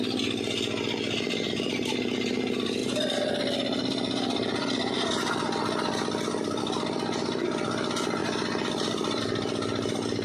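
An engine running steadily, a constant mechanical drone with a fast, even beat.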